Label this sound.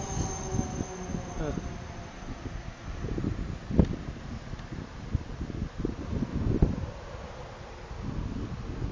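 lock gate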